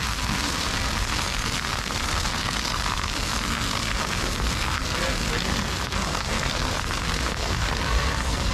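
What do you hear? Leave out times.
Rows of arching fountain jets spattering steadily onto wet stone paving, a continuous rain-like hiss, with a low rumble underneath and crowd chatter.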